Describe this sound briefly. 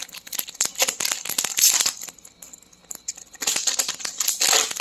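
A hockey card pack's wrapper being torn and crinkled open by hand, in short bursts of ripping and rustling with pauses between.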